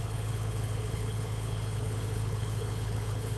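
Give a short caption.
2008 Ford Mustang Roush 427R's supercharged 4.6-litre V8 idling steadily, heard from the open engine bay.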